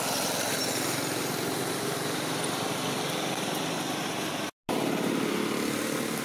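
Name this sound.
vehicle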